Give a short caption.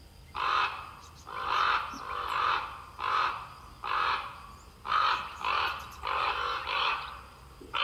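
A crow cawing: harsh calls repeated in bouts of two to five or more, with short pauses between the bouts.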